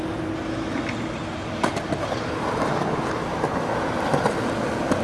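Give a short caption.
Skateboard wheels rolling over concrete: a steady rumble with a few faint clicks from the board.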